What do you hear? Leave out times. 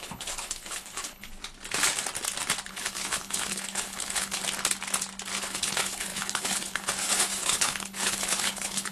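Rummaging through a stash of loose plastic Lego pieces while searching for a spare brick.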